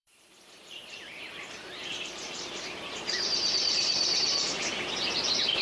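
Several songbirds singing, fading in from silence, with scattered chirps and a rapid high trill of repeated notes lasting about a second and a half from about three seconds in.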